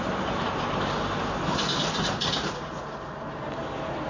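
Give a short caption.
Scania NewOmnicity city bus heard from inside the passenger cabin: engine running steadily under the cabin noise.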